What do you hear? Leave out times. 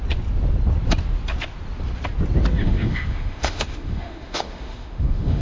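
Wind buffeting the microphone in gusts, with repeated sharp knocks of hoe blades chopping into hard, salt-crusted soil.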